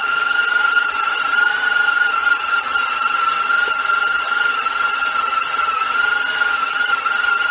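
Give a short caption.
KitchenAid Professional 5 Plus stand mixer running with its dough hook kneading a wet pizza dough in a stainless steel bowl, the motor giving a steady high whine.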